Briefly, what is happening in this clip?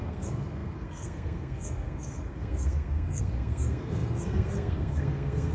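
Garden ambience with a steady low rumble underneath. Over it, birds chirping.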